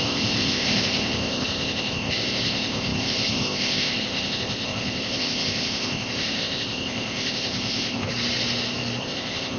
Soundscapes > Nature
Raleigh Suburbs
High quality recording of a typical Raleigh night. Hot, humid summer evening, with the distant sounds of critters in the forest, and the gentle hum of a suburban air-conditioner in the background. Recorded with a Tascam DR-100mkii, processed in Pro Tools